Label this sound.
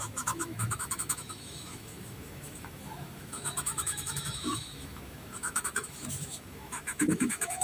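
blending tool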